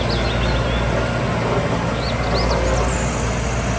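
Diesel engine of a single-drum road roller (soil compactor) running steadily as the machine drives. Birds chirp briefly near the start and again about two seconds in.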